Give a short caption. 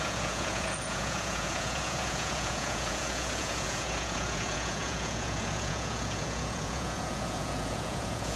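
Noxious-weed vehicle washdown unit running, a loud steady machine-and-spray noise with almost no change in level.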